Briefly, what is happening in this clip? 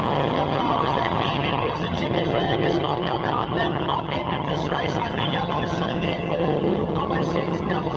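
Several V8 dirt-track race cars running together, their engines revving and easing off as they go through the turns. The pitch repeatedly rises and falls as cars pass by.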